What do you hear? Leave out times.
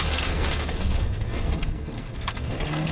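Inside a rally car on a gravel stage, loose gravel clatters and sprays against the underbody and wheel arches over the engine as the car slows for a tight junction turn.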